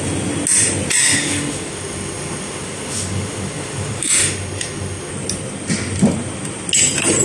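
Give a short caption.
Hard plastic socket housings clicking and knocking as they are handled on and set into a screw-machine fixture board: scattered sharp clicks.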